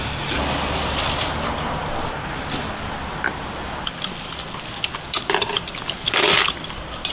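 Eating sounds at a table: light clinks of glasses, dishes and chopsticks, with a sharper, louder clink about six seconds in.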